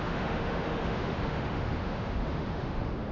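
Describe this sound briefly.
Wind buffeting the microphone over a steady wash of ocean surf, with a couple of brief thumps.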